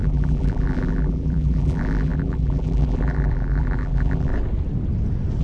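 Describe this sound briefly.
Strong wind buffeting the microphone aboard a Sprint 15 catamaran under sail, with water rushing past the hulls. A higher whistling tone comes and goes several times.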